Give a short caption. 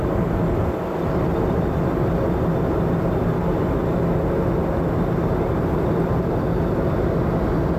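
Steady drone inside the main cargo deck of a Boeing 747-400 freighter in flight: engine and airflow noise with a constant low hum.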